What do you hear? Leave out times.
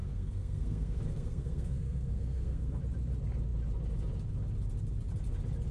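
Old Ford Mustang's engine running with a steady low rumble, heard from inside the cabin, as the car pulls out and drives along the road. The engine is still cold.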